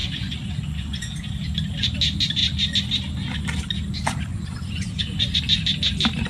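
A few sharp clicks and rattles from a wire-mesh crab trap being handled, over a steady low rumble and rapid high-pitched chirping in repeated runs.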